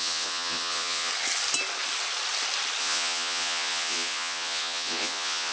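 Sliced eggplant hitting hot oil in a metal wok of frying potatoes, setting off a loud, steady sizzle from the moment it goes in. A metal spatula stirring the vegetables gives a few knocks and scrapes against the wok.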